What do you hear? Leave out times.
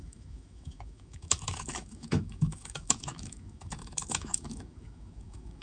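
Snap-off utility knife blade shaving thin curls off a bar of pink soap: crisp, crackly scraping strokes in quick irregular runs, with flakes breaking away.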